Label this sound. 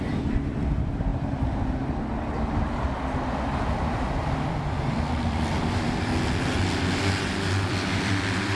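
side-by-side engine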